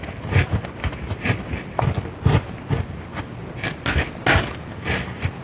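Homemade slime being kneaded and squished between the hands: faint, irregular sticky clicks and squelches, with two louder pops about four seconds in. A fresh sticky batch is being worked into overactivated slime.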